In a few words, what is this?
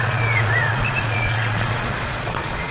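RC plane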